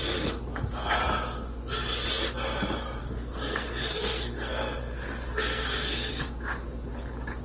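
A man breathing hard, with forceful breathy exhales through the mouth every second or so and a longer one about six seconds in, as he suffers the burn of an extremely hot chili chocolate bar.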